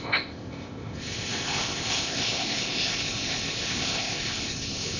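Butter sizzling as it is rubbed over a hot electric griddle: a steady hiss that starts about a second in, after a short click.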